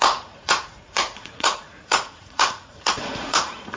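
One person's slow, steady handclap, about two claps a second.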